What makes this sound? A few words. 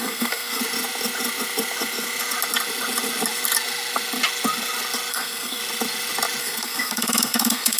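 wood file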